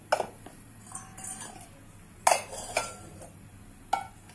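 Stainless steel kitchen vessels clinking and knocking as they are handled: four sharp clinks with brief metallic ringing, the loudest about two and a half seconds in.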